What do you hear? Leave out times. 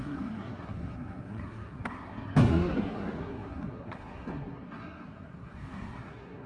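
Ice hockey pucks cracking off sticks, goalie pads and the boards as shots are taken on a goalie, over the scrape of skate blades on the ice. The knocks come irregularly.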